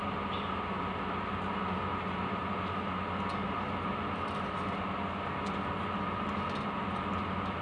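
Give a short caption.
A steady mechanical hum with a faint high whine, unchanging throughout, with a few faint clicks from hand-mixing rice in a steel bowl.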